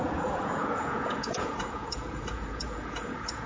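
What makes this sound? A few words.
turn signal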